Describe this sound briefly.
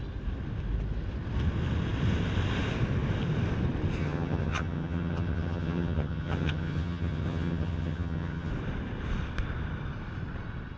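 Wind rushing over the microphone of a bike-mounted action camera on a fast road-bike descent, mixed with tyre and road noise.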